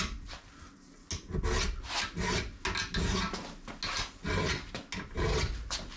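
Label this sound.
scraping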